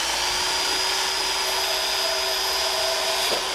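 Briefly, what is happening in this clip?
High-speed rotary tool with a small wire wheel brush, whining steadily as it scrubs rust off an old jigsaw's steel base plate.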